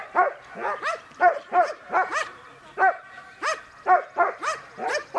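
German shepherd barking over and over, about three sharp barks a second with a short pause a little past the middle, as it is worked up against the training helper in protection work.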